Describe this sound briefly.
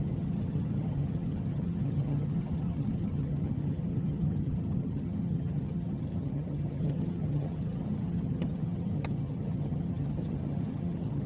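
Heavy rain falling steadily, its sound weighted toward the low end, with a few sharper drop hits now and then.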